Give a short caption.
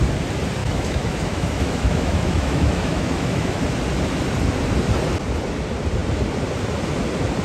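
Ocean surf washing over a rocky reef, with wind rumbling on the microphone.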